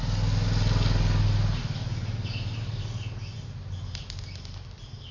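A motor vehicle engine running nearby, swelling in for about a second and a half and then fading away. Faint bird chirps follow.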